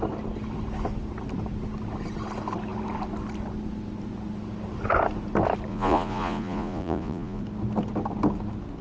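A hooked largemouth bass thrashing and splashing at the surface beside a kayak as it is landed, with a burst of loud splashes about five seconds in and a few smaller ones later. A steady low hum runs underneath.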